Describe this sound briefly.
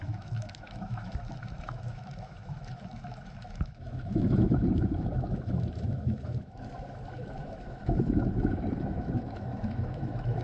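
A scuba diver breathing through a regulator underwater.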